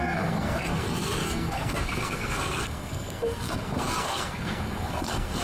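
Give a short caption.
A cleaver slicing a grilled beef steak into strips on a wooden chopping board: a scraping cut with each stroke and a knock of the blade on the board, about a dozen cuts at an uneven pace.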